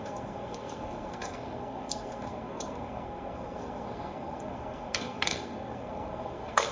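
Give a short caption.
Spatula scraping and tapping against a stainless steel mixing bowl, a string of faint light clicks over a low steady hum.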